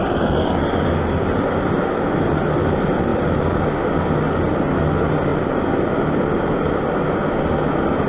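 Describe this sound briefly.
Vintage brass pump-up gasoline blowtorch burning, its pressurised flame giving a steady, loud, even noise.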